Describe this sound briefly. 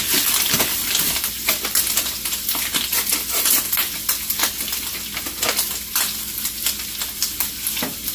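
Ground taco meat and onion sizzling and crackling in a skillet, with a utensil scraping the pan as the meat is stirred.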